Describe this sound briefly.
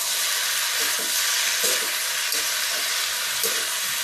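Gas burner running steadily on full flame under a covered iron kadhai.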